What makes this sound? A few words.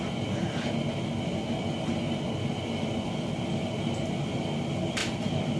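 machine hum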